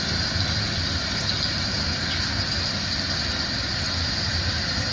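Fluidmaster 400H Performax toilet fill valve running as the tank refills after a flush: a steady rush of water flowing into the tank.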